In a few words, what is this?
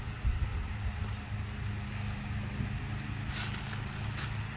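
motor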